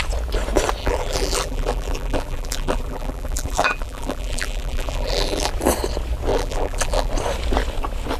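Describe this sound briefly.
Close-up eating sounds: chewing and crunching mouthfuls of hot-pot vegetables and beef, with sharp clicks of chopsticks on a plate and now and then a louder slurping or crunching mouthful, over a steady low hum.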